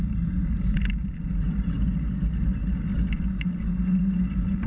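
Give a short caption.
Bicycle rolling along a paved trail: a steady low rumble of wind on the microphone and tyres on the pavement.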